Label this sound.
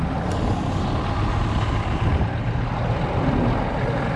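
truck engine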